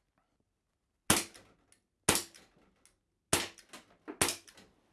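Four sharp shots from a revolver-style air pistol, about a second apart, with a little rattle after each.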